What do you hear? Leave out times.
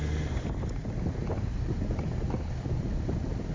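An engine running steadily.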